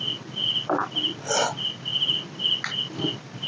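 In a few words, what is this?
cricket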